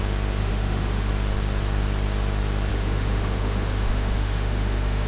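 Steady electrical mains hum and hiss from the recording setup, with a few faint clicks from a computer keyboard and mouse.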